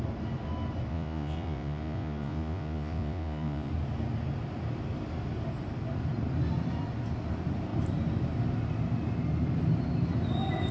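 Thunder rumbling low and continuously after a lightning flash, growing louder about six and a half seconds in as the roll arrives. A faint high squeal sounds near the end.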